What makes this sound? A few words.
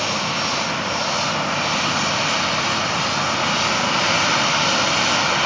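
jet airliner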